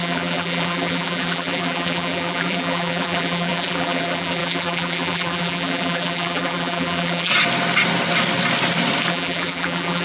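Chicken thighs sizzling steadily in melted butter in a nonstick pan. A few sharp clacks of tongs against the pan, about seven seconds in and again near the end, as the pieces are turned.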